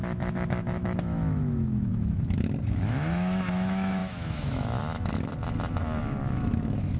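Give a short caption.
Cruiser motorcycle engines of a group riding in convoy, heard from one of the bikes. The engine note is steady.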